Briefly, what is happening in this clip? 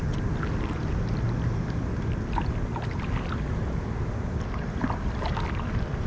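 Water lapping and splashing against a small boat moving over calm sea, with small irregular splashes over a steady low rumble.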